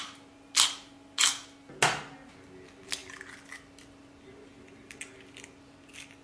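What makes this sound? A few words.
egg cracking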